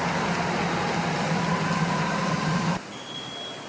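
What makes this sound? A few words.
ambience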